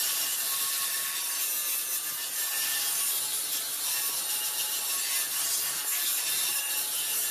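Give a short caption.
A 15-amp Black & Decker angle grinder grinding steel, taking the dross off a plasma-cut edge.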